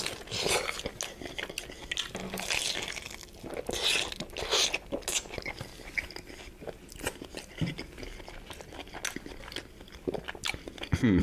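Crunching and chewing of a lettuce wrap filled with roast chicken, celery and potato, with irregular crisp crackles from the lettuce and celery. A short hum of the eater's voice about three-quarters of the way through is the loudest sound.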